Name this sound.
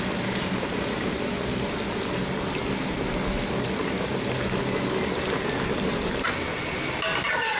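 cooking pot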